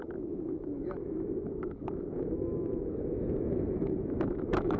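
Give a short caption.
Wind buffeting a camera's microphone during paragliding flight.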